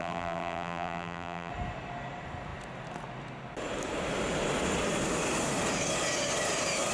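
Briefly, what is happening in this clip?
Electric multiple-unit trains on the main line. Early on a train runs with a steady hum that slowly fades.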